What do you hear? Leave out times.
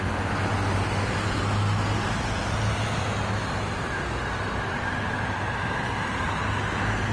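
Steady city traffic: a continuous wash of road noise from cars and other vehicles, with a low engine hum underneath.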